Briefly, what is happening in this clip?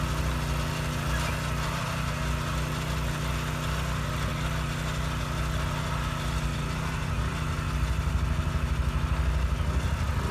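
Honda Komame F200 mini tiller's small 2-horsepower engine running steadily at working speed while its tines dig through weedy soil.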